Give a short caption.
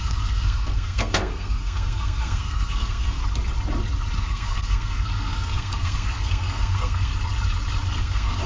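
Steady rush of running water.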